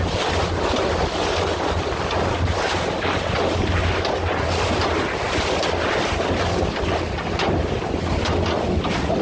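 Outboard motor running steadily as the boat travels at speed, a low hum under heavy wind buffeting on the microphone and rushing water from the wake and hull.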